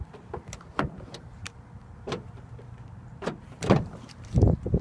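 Sharp clicks and clunks at the Nissan Rogue's driver's door as the Intelligent Key request button on the handle is pressed twice and the power door locks release. Near the end the door handle is pulled and the latch lets go with a heavier thud.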